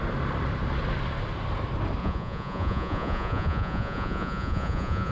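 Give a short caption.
Motorcycle engine running steadily while riding at road speed, with wind and road noise over it. A thin whine wavers slightly in pitch above the low engine note.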